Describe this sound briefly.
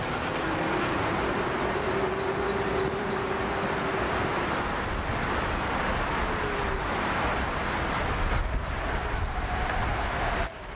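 ISCOOTER U2 e-bike's 350 W electric motor whining on throttle alone as the bike climbs a short hill, no pedalling.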